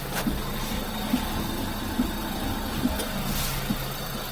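A car's engine running steadily, heard from inside the cabin, with a soft low beat repeating a little more often than once a second.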